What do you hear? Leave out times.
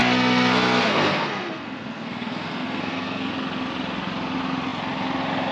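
Leaf vacuum loader's engine running loudly with an uneven, wavering pitch.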